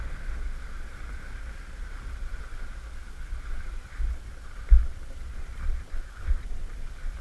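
Wind buffeting the microphone of a helmet-mounted camera in low gusty rumbles, stronger a few times past the middle, over the steady swish of skis running on packed snow.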